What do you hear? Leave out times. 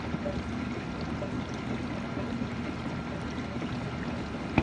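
GE dishwasher running mid-cycle: a steady rush of water inside the tub with a constant high motor hum. A few sharp knocks stand out.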